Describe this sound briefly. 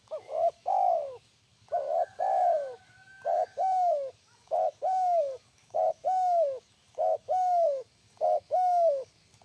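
Spotted dove cooing.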